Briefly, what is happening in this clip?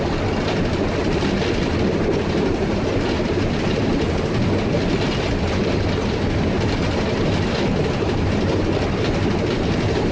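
1943 Davenport-built steam locomotive running on the line, heard from its cab: a steady low rumble.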